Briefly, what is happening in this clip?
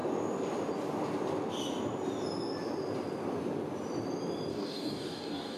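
A Glasgow Subway train rumbles loudly through the tunnel and pulls into the station.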